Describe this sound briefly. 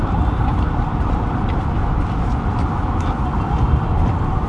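An emergency vehicle siren wailing from the streets below, its pitch sweeping slowly up and down.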